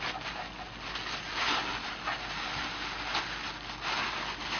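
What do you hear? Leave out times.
Tissue paper rustling and crinkling as a small wrapped gift is unwrapped by hand, in uneven handfuls.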